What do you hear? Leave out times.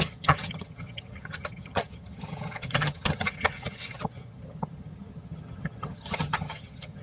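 A deck of oracle cards being shuffled by hand: faint, irregular soft clicks and slides of cards against one another.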